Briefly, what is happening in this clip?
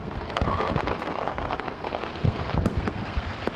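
Aerial fireworks display: a dense barrage of shell bursts and crackling.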